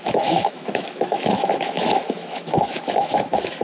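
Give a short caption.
Boots crunching and shuffling in packed snow, with irregular knocks and scrapes as a hand rebar bender is levered around a number 5 rebar on a board.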